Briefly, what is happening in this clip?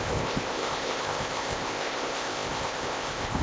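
A steady rush of wind buffeting the microphone over a small weir waterfall pouring into a river pool.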